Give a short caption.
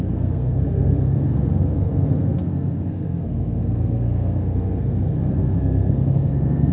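Scania R500 truck's diesel engine heard from inside the cab, pulling away and building speed, with brief dips in level as it changes gear. A steady rhythmic ticking.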